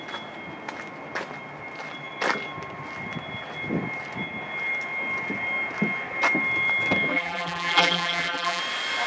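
Vacuum cleaner motor running with a steady high whine, then switched off right at the end, its pitch falling as the motor spins down. Scattered clicks and knocks of footsteps sound over it.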